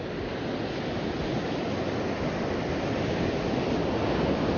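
Ocean surf washing in, a steady rush of breaking water that slowly grows louder.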